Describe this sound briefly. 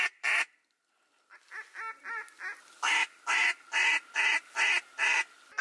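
Duck call blown in a series of loud, evenly spaced quacks.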